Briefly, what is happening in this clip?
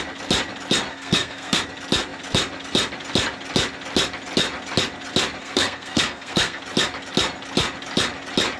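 A steady machine hum.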